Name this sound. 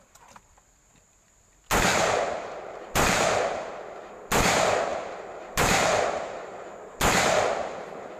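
rifle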